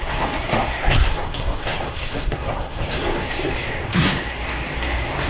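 A door thuds shut about a second in, among a series of knocks and footsteps on the garage's concrete floor, with another sharp knock a little after four seconds.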